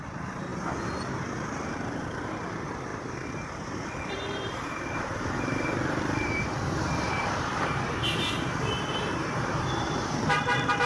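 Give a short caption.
Busy city street traffic, engines and road noise running steadily, with horns tooting throughout.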